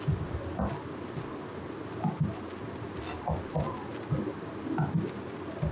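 Computer mouse buttons clicking about ten times at an irregular pace, some clicks in quick pairs, as values are clicked into an on-screen keypad.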